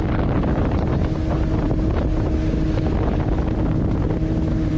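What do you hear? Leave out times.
Motorboat under way: its engine running at a steady pitch, with wind buffeting the microphone.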